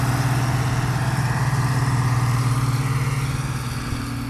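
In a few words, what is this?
bulldozer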